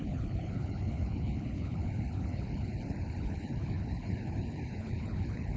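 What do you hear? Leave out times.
Stagnant rainwater rushing and churning through a channel cut in the beach sand as it drains into the sea, a steady loud rush mixed with breaking surf.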